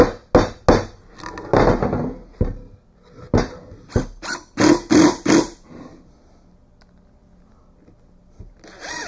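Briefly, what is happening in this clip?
Cordless impact driver hammering screws into the corners of a wooden box-joint hive box, in several short bursts.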